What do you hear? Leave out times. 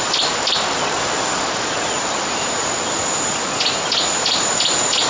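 Insects in the bush: a steady high-pitched drone.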